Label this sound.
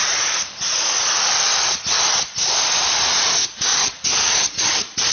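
spray gun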